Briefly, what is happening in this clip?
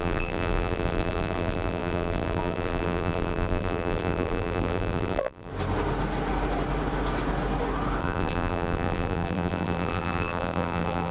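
Steady noise of traffic passing on a multi-lane road.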